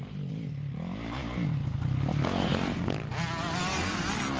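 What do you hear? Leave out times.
Four-stroke Yamaha motocross bike engine revved hard through corners on a dirt track, the pitch climbing on the throttle and dropping off again many times over several passes.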